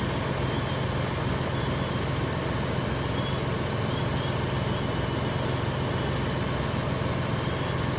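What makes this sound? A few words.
fire engine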